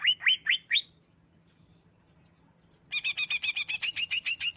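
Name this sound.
leafbird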